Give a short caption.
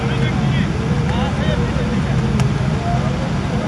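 Steady low rumble of outdoor background noise, with faint, indistinct voices of players calling across a cricket field.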